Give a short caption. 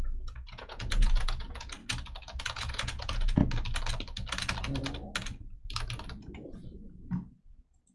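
Typing on a computer keyboard: a few scattered key clicks.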